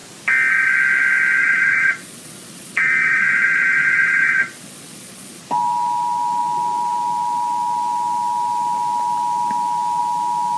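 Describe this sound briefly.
Emergency Alert System tones heard through a TV speaker.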